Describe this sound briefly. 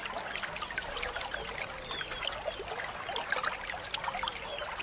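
A caged colony of white-eyes (pleci, Zosterops) calling all at once: a dense, steady chatter of many overlapping twitters and chirps. Repeated high trilled phrases and rough 'ngrik' calls stand out from it.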